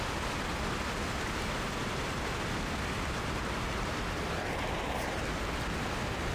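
Steady rush of turbulent water in the tailwater below a dam, the outflow boiling up at the surface.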